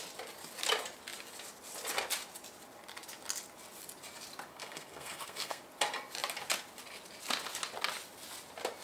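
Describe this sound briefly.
Handling noise from the parts and packaging of a folding titanium camp stove: irregular rustling and light clicks and knocks.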